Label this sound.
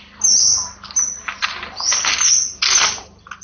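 bird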